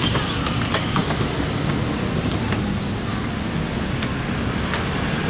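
Steady low rumble of passing traffic, with a few sharp clicks about a second in and again near the end.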